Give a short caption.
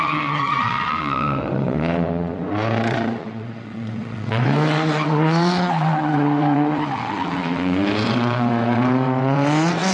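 Drift car's engine revving up and dropping back again and again as the car slides, with the tyres squealing in bursts.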